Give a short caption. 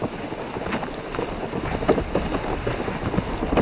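Boots crunching through snow in steady footsteps, with a plastic sled dragging behind. The sound grows louder as the walker comes closer.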